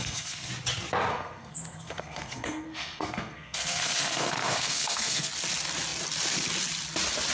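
Hands opening and handling a seafood delivery box and its contents: scattered knocks and clicks, one sharp knock at about a second and a half, and short squeaks. About halfway through a dense crinkling of plastic bags and plastic containers begins.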